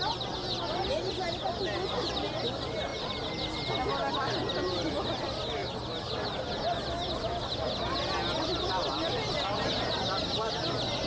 Feira, Cachoeira - BA, Brasil - Feira, Pintinhos pintados - Market Place, Painted chicks
Feira, vende-se pintinhos verde, rosa e roxo.
Market Place, sells green, pink and purple chicks.
Brazil, 27 January 2018